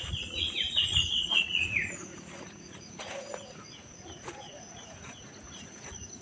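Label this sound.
birds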